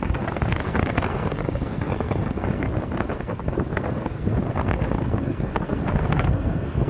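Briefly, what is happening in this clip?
Wind buffeting the microphone in uneven gusts, a heavy low rumble, with road traffic beneath it.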